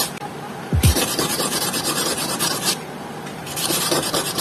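A small piece of glass rasping back and forth on sandpaper in spells of a second or two, with short pauses between, as it is ground down to shape a replacement phone camera lens. A low thump about a second in.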